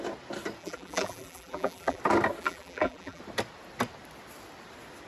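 Folding camp table with tubular metal legs being unfolded and set up: a string of metal clicks and knocks, the loudest about three seconds in, stopping about four seconds in.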